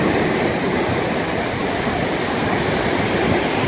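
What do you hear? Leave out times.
Steady wash of surf breaking on the shore, with wind rumbling across the microphone.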